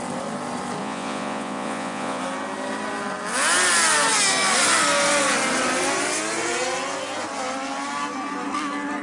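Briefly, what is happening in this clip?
Superbike racing motorcycles idling together on the starting grid.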